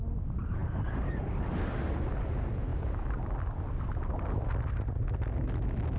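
Wind rushing over the camera microphone of a speed-flying wing in flight: a steady, heavy low buffeting with a rush of air that swells about half a second in, and rapid fluttering ticks through the second half.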